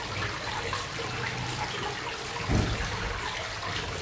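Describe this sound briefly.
Steady hiss of running water in the background.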